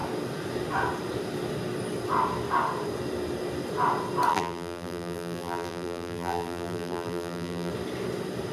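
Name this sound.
dog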